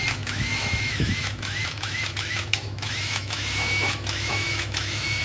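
Makita cordless drill-driver run in repeated short trigger pulses: the motor whines up, holds briefly and winds down, over and over, with sharp clicks between the runs.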